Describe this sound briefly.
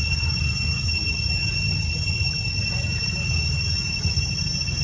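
Forest insects droning in a steady, unbroken, high-pitched chorus, over a constant low rumble.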